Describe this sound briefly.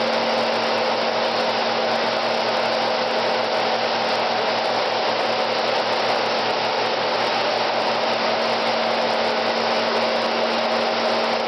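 Bank of froth flotation cells running, their impeller drive motors giving a loud, steady hum with a constant whine.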